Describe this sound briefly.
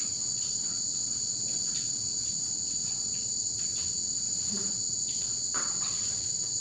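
Crickets trilling steadily in two unbroken high-pitched tones, with no break or change.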